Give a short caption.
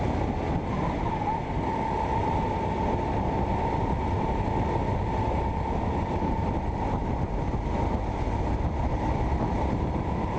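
Onboard sound of a Sodi racing kart's four-stroke engine running hard at racing speed over a dense rumble.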